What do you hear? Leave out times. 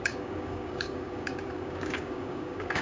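Small metal and plastic parts of a Tokyo Marui Hi-Capa airsoft pistol clicking and clinking at irregular moments as they are handled and fitted.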